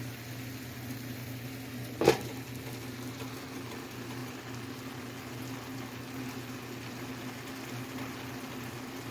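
Steady low hum of a kitchen vent fan over pans simmering on the stove, with a single sharp clink about two seconds in.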